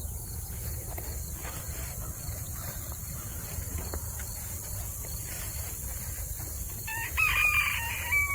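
A rooster crows once, about six and a half seconds in: a stepped call lasting about a second and a half, over a steady low background rumble.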